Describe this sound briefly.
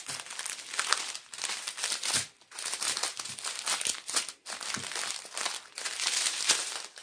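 Small plastic bags of diamond-painting drills crinkling and rustling as they are handled and sorted, with short pauses between bursts.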